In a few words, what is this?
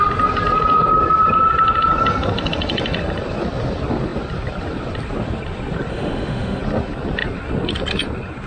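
e-bike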